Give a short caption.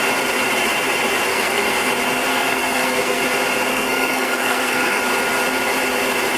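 Short Tucano's Garrett TPE331 turboprop engine and propeller droning steadily in flight.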